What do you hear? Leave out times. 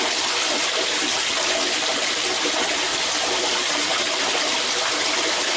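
Creek water running steadily over rocks, a constant rushing trickle.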